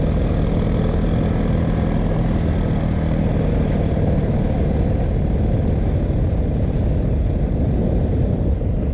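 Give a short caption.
Honda CRF250L's single-cylinder four-stroke engine running steadily at trail speed, heard from the rider's helmet camera under heavy low wind rumble on the microphone.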